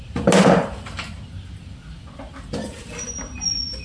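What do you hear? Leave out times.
Scattered knocks and clatter of tools and clay-wet hands on a potter's wheel head and plastic splash pan during clean-up.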